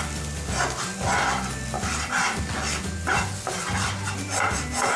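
A spatula stirring and scraping thick green pea paste around a non-stick frying pan, in repeated strokes about twice a second, as the paste fries in a little oil.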